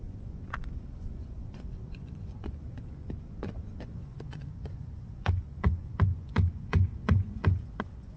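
A run of about seven sharp knocks, nearly three a second, from something hard striking rock or hard-packed red earth as it is broken up in a digging pit.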